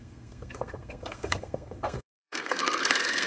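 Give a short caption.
A few faint clicks.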